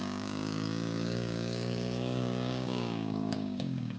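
Honda 50 mini bike's small four-stroke single-cylinder engine running hard at steady high revs, then the revs drop away about three seconds in, with a couple of sharp knocks as the bike goes down on the grass.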